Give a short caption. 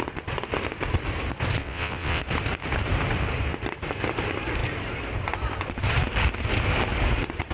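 Aerial firework shells bursting in rapid succession, a dense, continuous run of booms and crackling.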